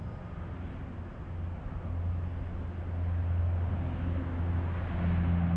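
Bombardier CL-415 water bomber's twin turboprop engines running at high power, a deep steady propeller drone, with a rushing hiss from the hull skimming the lake while it scoops water. It grows louder about two and a half seconds in as the aircraft comes closer.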